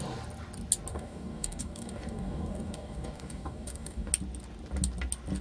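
Light clicks and taps of a screwdriver, wire and plastic switch body being handled as a wire is screwed into a switch terminal, with one sharper click about half a second in and a cluster of clicks near the end.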